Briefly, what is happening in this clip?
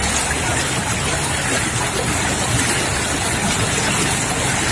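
Small stream swollen with spring snowmelt and rain, rushing and splashing steadily over stones.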